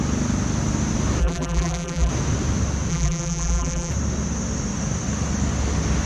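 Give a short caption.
Street traffic: motor vehicles pass one after another over a steady low engine rumble.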